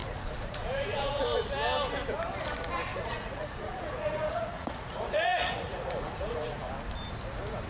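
Players' voices calling and shouting across a baseball field, with a single sharp pop about four and a half seconds in, followed at once by a loud shout.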